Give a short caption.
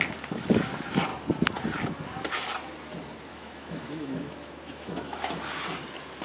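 Hand trowel rubbing and scraping wet cement render across a concrete block wall, in quick repeated strokes.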